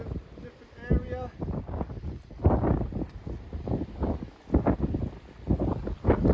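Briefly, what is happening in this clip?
Strong wind buffeting the microphone in uneven gusts.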